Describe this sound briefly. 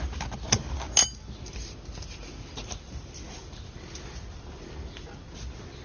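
Light handling clatter: scattered sharp clicks and knocks of small hard objects being picked up and moved.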